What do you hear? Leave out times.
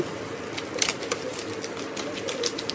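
Origami paper being folded and creased on a tabletop: scattered soft crackles and ticks as fingers press and run along the folds.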